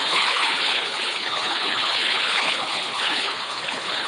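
Steady splashing and churning of water from swimmers doing front crawl in a pool, a continuous wash of water noise.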